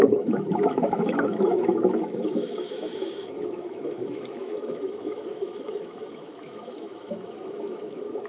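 Muffled underwater water noise with bubbling, loud at first and fading over the first few seconds to a low steady wash. A brief high hiss comes about three seconds in.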